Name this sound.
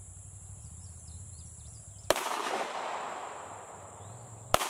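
pistol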